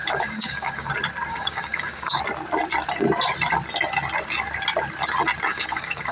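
A single rice-dough kurkure stick sizzling faintly in a steel karahi of hot cooking oil, with scattered small pops and crackles. The oil is hot enough for frying.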